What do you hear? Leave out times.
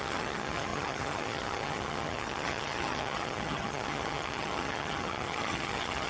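Steady wind on the microphone and water washing against concrete breakwater tetrapods, with a faint steady hum.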